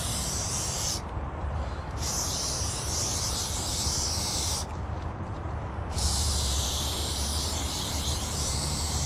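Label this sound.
spray can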